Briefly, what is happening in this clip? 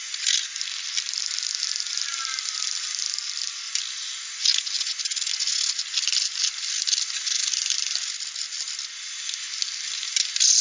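Rusty cast-iron parts of an old Stanley Bailey No.5 hand plane being handled and taken apart: scratchy rattling, scraping and sharp clicks of metal pieces, thin-sounding with no low end.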